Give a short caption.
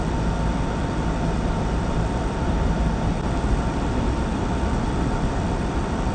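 A car driving on a snow-covered highway: a steady low rumble of engine and tyre noise, with a thin steady tone above it.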